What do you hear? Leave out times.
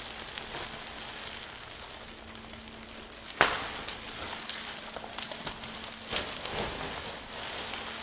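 Plastic bubble wrap being twisted and wrung by hand: a continuous crinkling crackle with a few sharp pops of bursting bubbles.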